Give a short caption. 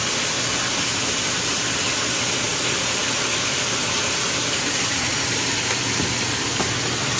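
Steady low motor hum under an even hiss.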